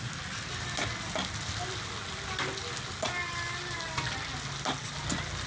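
Noodles and eggs sizzling steadily in a hot wok, broken by about six sharp knocks against the metal wok.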